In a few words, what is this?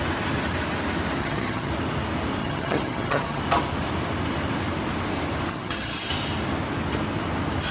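cutting machine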